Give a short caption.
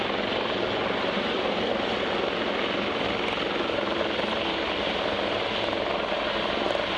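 Two Westland Lynx helicopters with their twin Rolls-Royce Gem turboshafts flying together, a steady rotor and turbine noise that holds an even level throughout.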